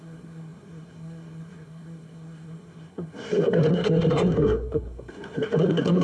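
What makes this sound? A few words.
dog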